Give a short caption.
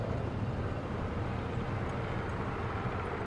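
A bus driving along a highway: a steady engine drone with road and wind noise.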